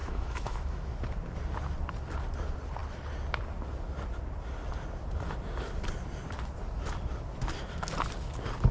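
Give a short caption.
Footsteps walking along a dirt trail littered with dry leaves and twigs, an irregular run of small crunches and snaps, over a steady low rumble.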